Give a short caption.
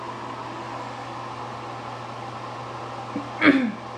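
Steady hum and hiss, fan-like.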